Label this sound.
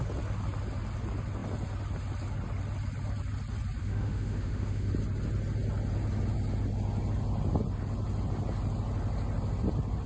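boat engine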